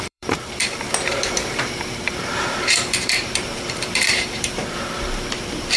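Light metallic clicks and clinks from steel parts of a homemade spanner, perforated square steel tubing with bolts, washers and hex nuts, as its nuts are tightened down with a wrench. The clicks come in small clusters, about three seconds in, just after four seconds, and again near the end.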